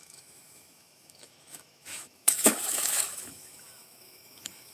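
A small largemouth bass splashing into the pond as it is tossed back, a sudden loud splash about two and a half seconds in that dies away over about a second.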